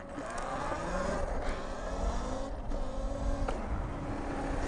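Electric motor of a Talaria electric dirt bike whining and rising in pitch as the bike accelerates, over wind rumble on the microphone. A sharp click sounds a little before the end.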